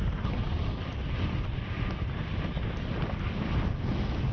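Wind buffeting the microphone of a rider-mounted GoPro as the horse moves at speed across a cross-country course: a steady, loud low rumble.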